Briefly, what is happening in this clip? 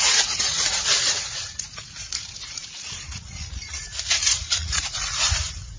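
Fresh green leaves rustling and tearing as they are picked and handled by hand, in irregular faint bursts.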